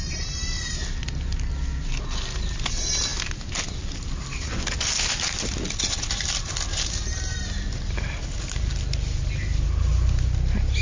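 An animal giving four short, high, wavering bleat-like calls spread a few seconds apart, with dry leaves crackling underfoot around the middle.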